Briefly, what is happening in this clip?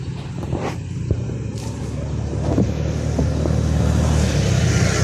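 A motor vehicle's engine running steadily and growing louder as it approaches and passes, with a few small clicks in between.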